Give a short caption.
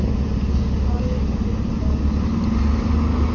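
Fire engine's diesel engine running with a steady low rumble.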